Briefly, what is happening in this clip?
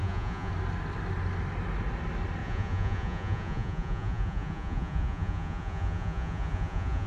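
Heavy diesel construction machinery running steadily.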